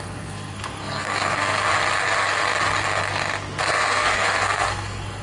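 Sanding drum on an electric drill grinding the end of a wooden knife-handle block: a rough, scratchy rasp that starts about half a second in, breaks off briefly near the middle, then resumes and stops shortly before the end.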